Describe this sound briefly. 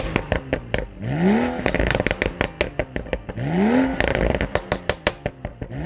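BMW M135i's turbocharged N55 straight-six pulling hard.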